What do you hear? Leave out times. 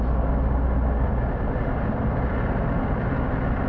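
City bus driving, heard from inside the passenger cabin: steady engine and road rumble.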